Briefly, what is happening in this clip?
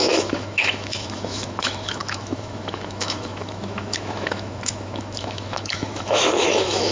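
Close-miked eating of braised duck heads: many small sharp crunches and mouth clicks from biting and chewing meat and cartilage.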